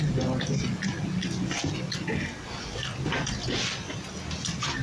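Close-up eating by hand: chewing and lip smacks, with scattered soft clicks as fingers mix rice and dip into a steel bowl of chicken curry.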